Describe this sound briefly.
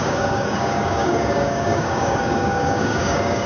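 Senja Utama Solo passenger train rolling slowly into a station, a steady rumble of wheels on rail with on-and-off metallic squeals.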